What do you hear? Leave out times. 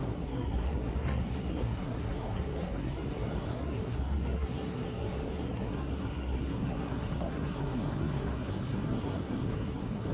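Outdoor ambience: a steady low rumble of distant road traffic and wind on the microphone.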